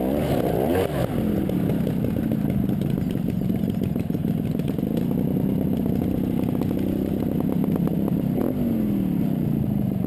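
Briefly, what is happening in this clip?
Gas Gas TXT300 Raga two-stroke trials motorcycle engine running, its revs rising and falling over and over as the throttle is blipped, with clattering and scraping from the bike over rough ground.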